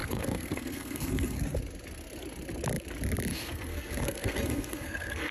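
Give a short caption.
Mountain bike riding fast down a dirt trail: the knobby tyres rumble over the dirt while the bike clatters and knocks sharply and irregularly over bumps and roots.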